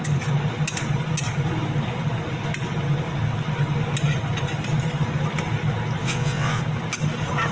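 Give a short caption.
A metal spatula stirring a simmering gravy in an iron kadai, with scattered clicks and scrapes against the pan. Underneath runs a steady low hum.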